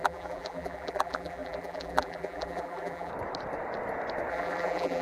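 Steady rushing noise of wind and rain on a camera worn by a runner on a wet street, with scattered sharp ticks of raindrops hitting the camera housing. The rushing swells near the end as a car approaches on the wet road.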